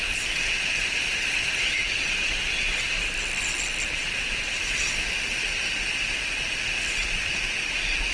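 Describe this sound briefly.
Steady rush of river current.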